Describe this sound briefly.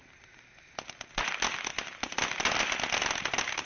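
Ground-fountain fireworks spraying sparks: a steady hiss broken by three loud spells of rapid crackling.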